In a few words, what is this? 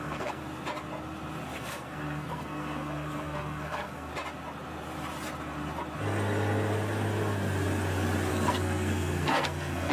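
felling head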